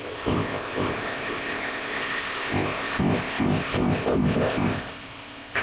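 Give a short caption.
Construction-site noise.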